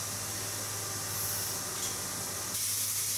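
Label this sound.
inkjet printer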